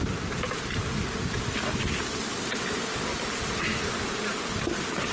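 Honey bees buzzing in a swarm around an opened hive, with a few sharp wooden clicks, the loudest about three seconds in and again near the end, as a hive body glued down with propolis is pried loose and lifted.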